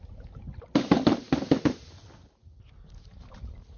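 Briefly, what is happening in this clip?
Objects dropped onto a hard surface and smashing or bursting on impact.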